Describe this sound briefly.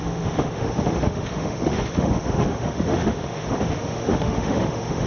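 3D Tender Nividic rigid inflatable boat planing at about 30 mph: steady outboard engine drone under heavy wind noise on the microphone.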